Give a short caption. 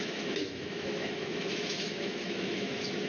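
A steady mechanical hum with a rush of air, like a fan or extractor running, with a couple of light knocks.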